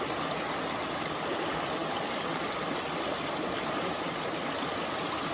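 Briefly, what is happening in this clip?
Shallow rocky stream rushing steadily over stones.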